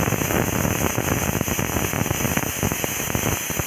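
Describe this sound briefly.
Prestige pressure cooker whistling: steam hisses out from under the lifted weight valve with a rapid rattling.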